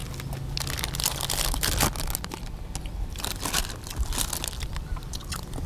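Close-up crunching and chewing of a rice-paper roll filled with chewy-crunchy pork skin and shrimp, mixed with the crinkle of a plastic rice-paper packet being handled.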